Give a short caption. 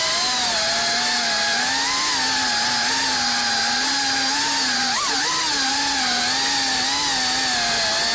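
FPV quadcopter's brushless motors and propellers buzzing, their pitch rising and falling continually with the throttle, over a steady hiss of wind and prop wash.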